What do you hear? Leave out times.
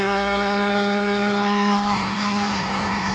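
Grass chopper driven by a 1 HP electric motor, running with a steady whine like a grinder.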